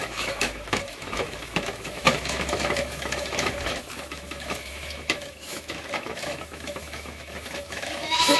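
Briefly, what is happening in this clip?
Lambs sucking milk from the rubber nipples of a PVC-pipe bar feeder, a busy run of small wet clicks and slurps.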